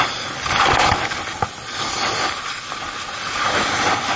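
Handling noise on a phone microphone: a gloved hand and jacket fabric rubbing and scuffing against it, with a brief scuffing burst about a second in and a single click shortly after.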